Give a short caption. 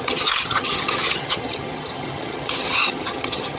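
Small handling noises of yellow Tamiya masking tape being worked around a small clear plastic kit part.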